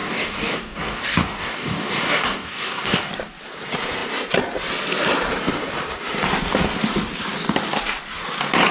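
A caver moving over rock: irregular knocks and scrapes of boots and gear against stone, with clothing rustle between them. The loudest knock comes near the end.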